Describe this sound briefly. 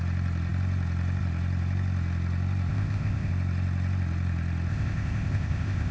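Suzuki GSX-R sportbike's inline-four engine idling steadily through its stock exhaust.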